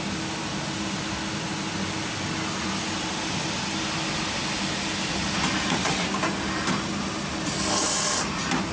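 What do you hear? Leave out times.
Citizen L32 sliding-head CNC lathe running: a steady machine hum with hiss.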